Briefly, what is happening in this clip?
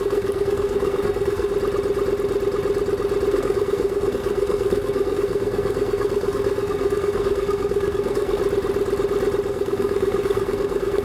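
Suzuki 25 hp four-stroke outboard with a V-twin, single-carburettor engine, idling steadily out of the water with its cowling off.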